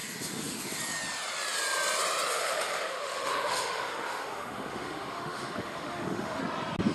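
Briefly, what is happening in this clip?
Turbine-powered radio-control model jet flying past: a high turbine whine over a rushing jet noise.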